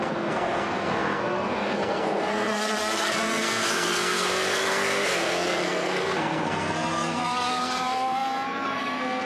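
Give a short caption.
Endurance race cars, both sports prototypes and GT cars, passing one after another at full racing speed. Their engine notes overlap and repeatedly rise in pitch as they accelerate through the gears.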